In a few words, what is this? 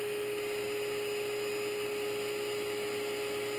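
vacuum cleaner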